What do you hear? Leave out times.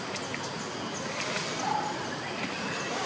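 Outdoor ambience.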